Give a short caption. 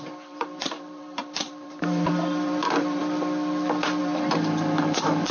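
Irregular sharp clicks and knocks over a steady machine hum.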